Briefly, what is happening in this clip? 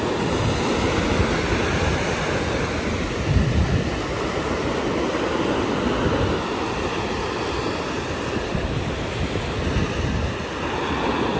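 Ocean surf washing up a sandy shore at the water's edge, a steady rush of breaking and receding waves, with gusts of wind rumbling on the microphone.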